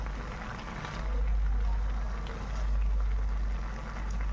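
A low steady rumble, loudest through the middle, under soft scraping from a spatula stirring chopped vegetables in a metal pan.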